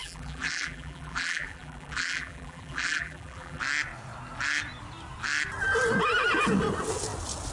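A run of seven short, rasping calls about three-quarters of a second apart, then a horse whinnying from about six seconds in, its pitch wavering and falling away.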